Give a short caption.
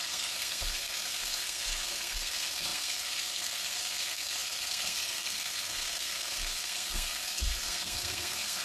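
Food sizzling steadily as it fries in hot oil in a pan.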